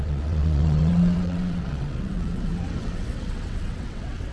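Car engine accelerating through a wet city intersection, its low hum rising in pitch and loudest about a second in, then easing off, over the steady hiss of traffic on wet pavement.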